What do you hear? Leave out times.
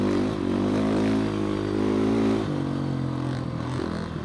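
Dirt bike engine running hard on a rough trail, its pitch rising and falling again and again with throttle and gear changes.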